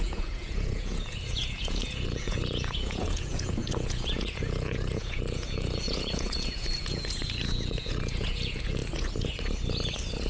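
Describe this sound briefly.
A cat chewing and smacking on sliced meat right at a close microphone: a continuous run of wet clicks and soft low thumps.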